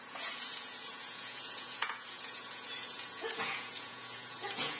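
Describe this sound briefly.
Pre-fried chicken pieces sizzling in hot oil with garlic and ginger in a frying pan.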